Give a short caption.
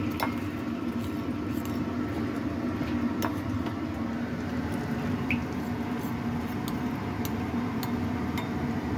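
Minced fish paste frying in hot oil in a wok: a steady sizzle with scattered sharp pops and clicks.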